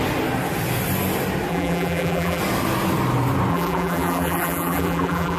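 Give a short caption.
Steady rumbling background noise of a gym.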